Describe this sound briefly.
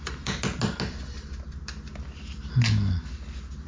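A small hand tool packing cement mortar into a hole under a broken floor tile.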